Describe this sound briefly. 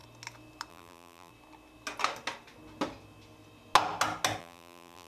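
Kitchen clatter at a stainless steel mixing bowl: a few separate knocks and clinks.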